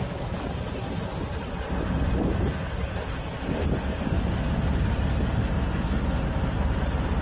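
A boat engine running steadily, a low rumble.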